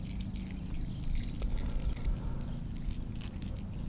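Small clicks and scrapes of a brass coupler being threaded by hand onto the brass end fitting of a coiled polyurethane air hose, scattered irregularly throughout.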